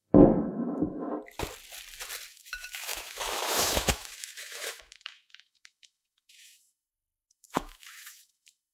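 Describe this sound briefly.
Hands working stollen yeast dough on a marble counter.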